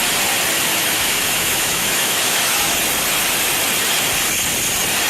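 Bosch 4-inch angle grinder running flat out and cutting through a sheet, a loud, steady grinding noise with no break.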